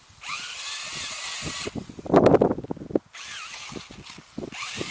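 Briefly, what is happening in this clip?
Electric motor and gears of an HB-P1801 1:18 RC rock crawler whining, rising and falling in pitch as the throttle changes.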